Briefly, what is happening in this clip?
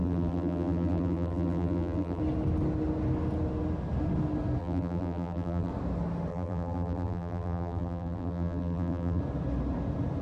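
Steady drone of an airport ramp, idling jet aircraft and ground equipment, with several steady whining tones that shift slowly in pitch.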